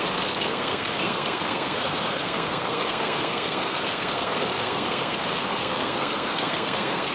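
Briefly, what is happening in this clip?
Steady rain falling on tree foliage, an even hiss of many drops.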